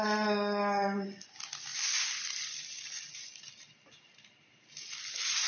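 A woman's voice is held on one steady pitch for about a second. Then, twice, the clear plastic packets of diamond-painting rhinestones are shaken and crinkled, giving a hissy rustle of plastic and loose crystals.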